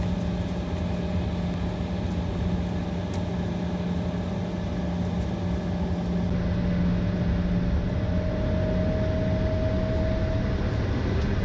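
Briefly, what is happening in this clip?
Steady cabin hum of a parked Embraer ERJ-170 airliner, heard from inside the cabin: a continuous rumble carrying a low tone and a higher steady whine.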